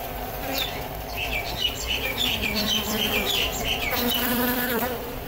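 Honey bee colony humming as the bees crawl over their fresh wax comb. About four seconds in, the buzz swells for about a second and takes on a clear, steady pitch.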